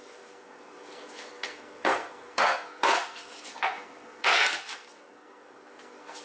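Meat cleaver chopping raw chicken leg pieces on a cutting board: five sharp chops over about two and a half seconds.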